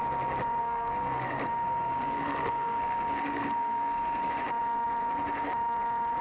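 Level crossing warning alarm sounding one continuous high tone while a freight train passes behind the lowered barrier. Under it runs the train's noise, with regular knocks about once a second and a lower hum from about two to five and a half seconds in.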